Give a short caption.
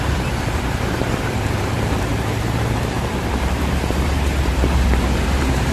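Heavy rain falling steadily on the road and surfaces, a constant hiss. Vehicles pass on the highway.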